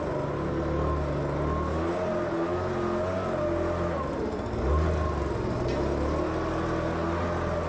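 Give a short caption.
Hustler Trimstar 52-inch walk-behind mower's engine running steadily under mowing load, its pitch wavering slightly up and down.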